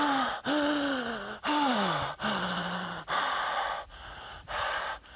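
A man's wordless vocalising: about four drawn-out cries in the first three seconds, most sliding down in pitch, then gasping breaths for the rest.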